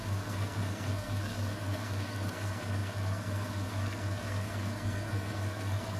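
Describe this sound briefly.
Flour-coated chicken wings deep-frying in hot vegetable oil, a steady dense sizzle and crackle, over a steady low hum.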